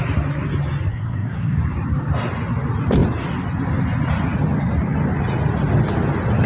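A car door on a 1997 Toyota Camry is shut with a single solid thud about two and a half seconds in. A steady low rumble runs underneath.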